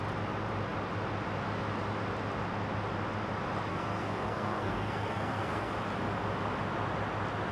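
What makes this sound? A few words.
traffic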